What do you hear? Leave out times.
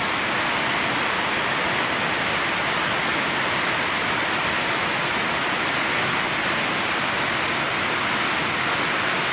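Steady rushing of falling water from a waterfall, an even, unbroken roar.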